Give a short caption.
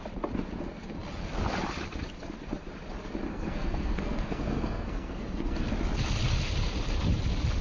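Wind rushing over the microphone while a mountain bike is ridden along a trail, with frequent knocks and rattles from the bike over rough ground.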